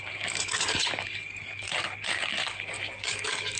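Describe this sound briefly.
Live mud crabs being handled and dropped into a plastic basin, their hard shells and claws clicking and clattering against the plastic and each other.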